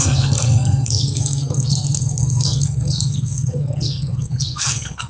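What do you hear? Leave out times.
Wet laundry being squeezed and wrung out by hand.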